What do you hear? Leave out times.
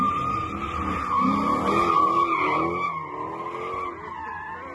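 Chrysler 300C's 5.7-litre Hemi V8 drifting: the rear tyres squeal in a long, wavering screech while the engine revs rise and fall over and over.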